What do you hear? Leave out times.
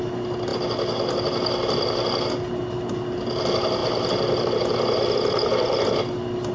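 Metal lathe running with a steady hum.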